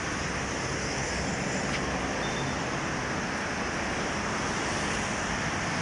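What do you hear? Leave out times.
Steady road traffic noise.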